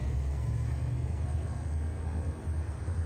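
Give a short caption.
WDG4 diesel-electric locomotive's two-stroke diesel engine running as the locomotive passes close by, giving a steady, deep rumble.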